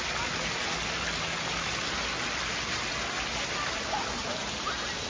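Steady rush of falling water from an indoor garden water feature, an even hiss with no breaks.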